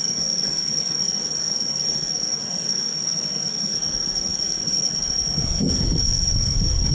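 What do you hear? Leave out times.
Steady high-pitched insect drone.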